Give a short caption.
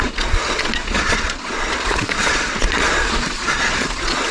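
Mountain bike rolling over a rocky trail: a steady run of tyre noise with frequent sharp knocks and rattles as the bike goes over stones.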